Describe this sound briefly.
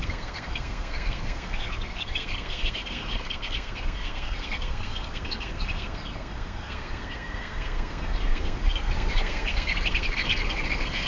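A flock of shorebirds calling.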